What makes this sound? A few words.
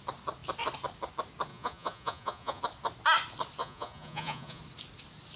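chicken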